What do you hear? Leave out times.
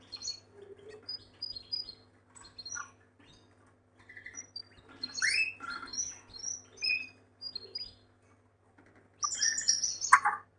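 Gloster canaries chirping and calling in scattered bursts of short notes, some sweeping upward, with brief pauses between.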